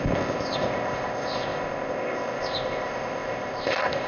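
Small birds chirping in a string of short, high, thin notes. About four seconds in there is one sharp click from solar panel cable connectors being handled.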